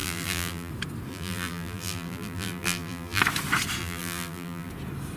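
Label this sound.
paper pages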